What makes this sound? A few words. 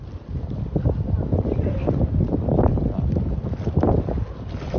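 wind noise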